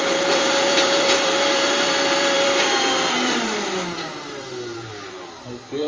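Electric mixer grinder (mixie) running at a steady pitch while grinding coriander chutney, with a few light ticks from the jar. About three seconds in it is switched off, and its motor winds down with a falling whine until it stops.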